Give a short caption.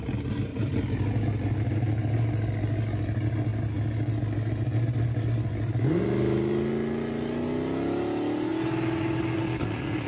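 Fox-body Mustang drag car's engine running at a steady pitch on the starting line.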